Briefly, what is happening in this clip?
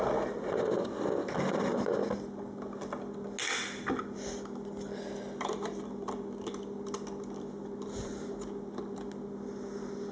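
A plastic Lego toy truck handled on a hardwood floor: wheels rolling and bricks clicking and knocking in irregular runs.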